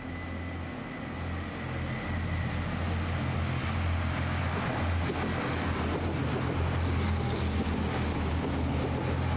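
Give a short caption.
Irish Rail Class 29000 diesel multiple unit running along the platform.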